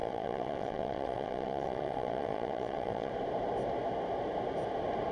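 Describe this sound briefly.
Steady road and tyre noise of a car driving through a road tunnel, heard from inside the cabin.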